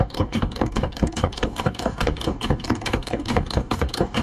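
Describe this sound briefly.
Wood-Mizer BMT150 band saw blade tooth setter running, a steady, even rhythm of sharp clacking strokes as it indexes the sawmill blade tooth by tooth and presses each one. It is unsetting over-set teeth, bending them back in to close the set down to about 20 thousandths.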